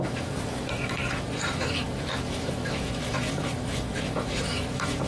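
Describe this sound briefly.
A metal spoon stirring damp breadcrumbs in a ceramic bowl: faint, irregular clicks and scrapes as the spoon knocks and drags against the bowl.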